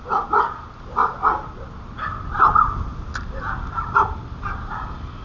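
Short, repeated animal calls, about a dozen, many coming in quick pairs, with a sharper one at the very end.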